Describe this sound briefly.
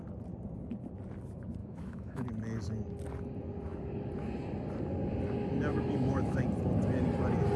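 Outdoor background noise with a motor vehicle's engine.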